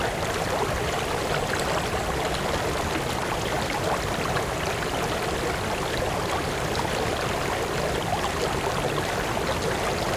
Soundscapes > Nature
Gentle stream before waterfall
Gentle stream picking up speed with the crash of the falls in the left channel. ORTF, Line Audio CM4's.
waterfall, river, stream, field-recording, water